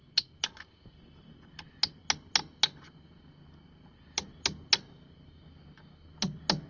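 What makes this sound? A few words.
hammer tapping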